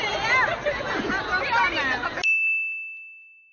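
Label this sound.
chime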